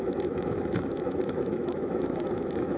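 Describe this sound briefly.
Steady rush of wind and tyre noise on a bike-mounted camera riding with a road-bike group at about 37 km/h.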